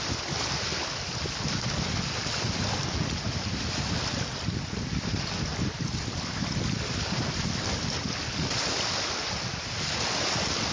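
Strong wind buffeting the microphone over small wind-driven waves lapping against a rocky shore, with the gusts swelling near the end.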